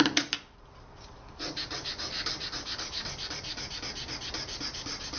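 400 grit sandpaper rubbed by hand over a small copper sheet on a wooden bench: a few rasping strokes, a short pause, then quick, even back-and-forth strokes. It is pre-sanding to take old scratches out of the metal before roll printing a texture into it.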